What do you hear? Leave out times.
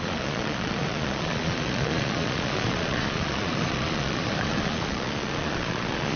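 Steady rush of a mountain creek's flowing water.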